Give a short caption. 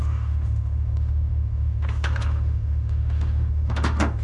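A steady low engine rumble, with intermittent metallic clanks and rattles as a child's bicycle is carried and set into a pickup truck bed.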